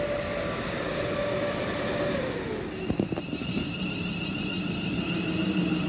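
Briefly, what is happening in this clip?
London Northwestern Railway Class 350 Desiro electric multiple unit drawing into the platform, with a steady rumble and a couple of sharp knocks.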